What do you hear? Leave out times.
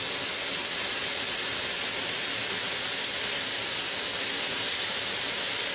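Raw ground beef sizzling in hot oil in a skillet as handfuls are dropped in: a steady, even hiss.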